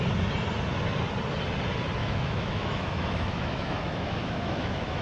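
Fast, turbulent water rushing steadily down a narrow concrete channel, a constant deep rushing noise.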